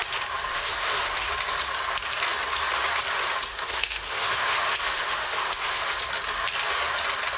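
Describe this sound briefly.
Brass 9mm cartridge cases clinking and clattering without let-up as an automated headstamp-sorting machine feeds them and drops them into its bins.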